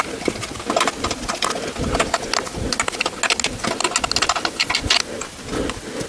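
A wrench loosening the last bolts of a transmission oil pan: irregular sharp metallic clicks and taps, coming in quick runs about halfway through.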